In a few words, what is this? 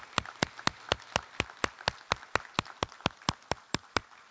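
clapping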